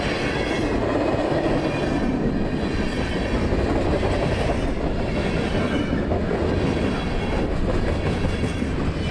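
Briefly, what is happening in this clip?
Freight cars of a long mixed freight train rolling past at speed: a steady heavy rumble with steel wheels clacking over the rail joints and a wavering high squeal from the wheels on the rail.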